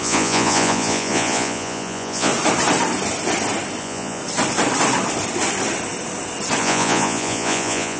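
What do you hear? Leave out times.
Automatic corrugated carton partition assembly machine running.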